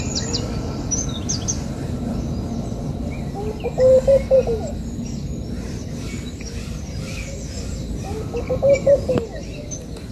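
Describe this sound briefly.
Doves cooing.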